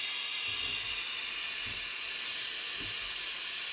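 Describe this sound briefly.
Gas plumbing torch flame hissing steadily while heating a copper pipe joint.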